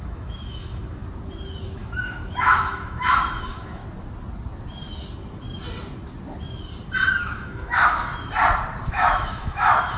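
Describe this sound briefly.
A dog barking.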